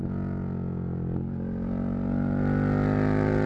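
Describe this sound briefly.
KTM 1290 Super Duke R's V-twin engine pulling hard.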